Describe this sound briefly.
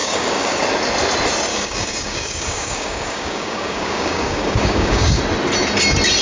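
Double-stack intermodal freight cars of a CSX train rolling past on a curve: a steady rumble with wheels clacking over the rail joints. Thin high flange squeal comes and goes above it.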